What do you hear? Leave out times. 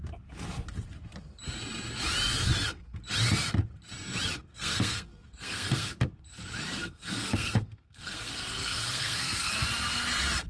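Cordless DeWalt drill-driver backing out screws: its motor runs in a string of short trigger pulses, each whine rising as it spins up.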